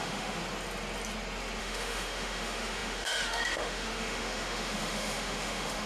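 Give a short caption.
Ninja Foodi Max multicooker running with its crisping lid shut: a steady fan whir with ribs sizzling inside.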